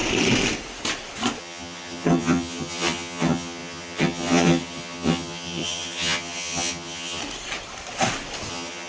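Gloved hands mixing and scooping dry cattle feed in a metal wheelbarrow: irregular rustling and scraping, with a few sharp knocks now and then.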